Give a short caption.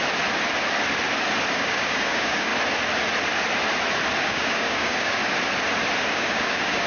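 Heavy rain falling: a dense, steady hiss that holds at the same level throughout.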